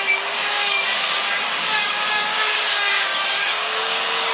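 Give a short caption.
Electric die grinder with a coarse Saburrtooth carbide burr grinding into maple, running continuously. Its motor whine holds steady and wavers slightly in pitch as the burr bites and eases off the wood.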